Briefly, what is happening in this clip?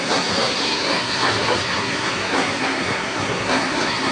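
Steam-hauled passenger train heard from on board a carriage, its wheels clattering over rail joints and points on a curve.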